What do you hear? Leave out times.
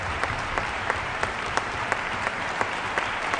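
Concert-hall applause from audience and orchestra, a steady clapping.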